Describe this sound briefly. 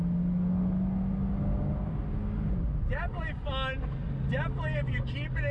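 The 2019 Fiat 124 Spider Abarth's 1.4-litre turbocharged inline-four running under way, heard from the open cockpit with wind and road noise.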